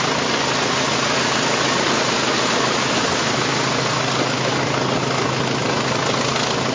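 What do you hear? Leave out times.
Class 20 locomotive D8188's English Electric 8SVT diesel working under power.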